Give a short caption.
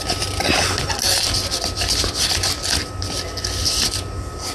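Trading cards being slid into the pockets of clear plastic binder pages: irregular crinkling and scraping of the plastic sheets, with scattered light clicks.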